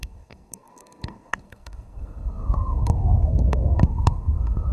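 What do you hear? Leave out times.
Close-up ASMR handling noise.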